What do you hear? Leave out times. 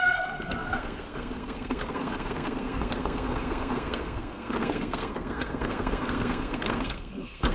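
Mountain bike riding fast over rough trail: a steady rumble of tyres and rattling bike, with wind on the microphone.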